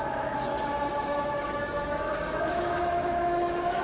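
A man's voice chanting a prayer in long, held notes that shift slowly in pitch.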